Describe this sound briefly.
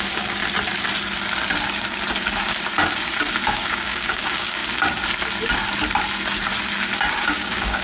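Chopped onion, garlic and ginger sizzling in oil in a nonstick frying pan, stirred with a spatula that clicks and scrapes against the pan many times.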